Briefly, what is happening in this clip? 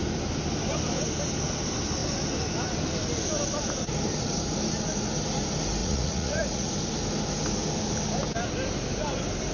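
Steady rumble and high whine of a jet airliner running on the apron, with people's voices chatting and calling over it.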